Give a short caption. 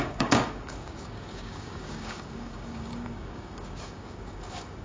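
Hands working open a sealed white paperboard smartphone box: irregular clicks, scrapes and rustles of the cardboard and its seal.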